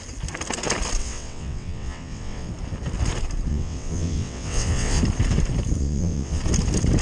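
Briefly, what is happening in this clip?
Mountain bike descending a loose gravel trail at speed: tyres crunching over stones and wind buffeting the microphone.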